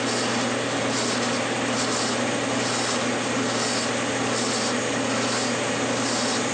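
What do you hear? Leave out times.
Clausing metal lathe running with a steady motor hum while a hand-fed tool bit takes a light cut on a spinning mild steel cone point.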